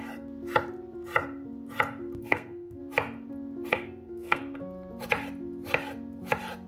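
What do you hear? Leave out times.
Chef's knife chopping peeled raw potatoes into cubes on a wooden cutting board.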